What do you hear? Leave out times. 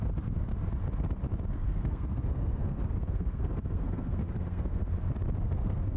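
Wind buffeting the microphone of a camera mounted outside a 2012 Fiat 500 Abarth at speed, a steady low rumble mixed with tyre noise on asphalt.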